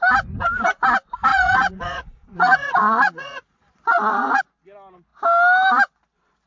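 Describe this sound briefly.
Canada goose calls blown hard and close: runs of short, rapid clucks and honks.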